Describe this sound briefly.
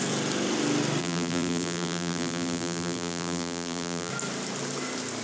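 Potato seekh kababs frying in hot oil in a non-stick pan.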